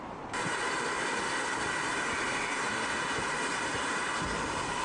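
Steam locomotive venting steam: a loud, steady hiss that starts suddenly about half a second in.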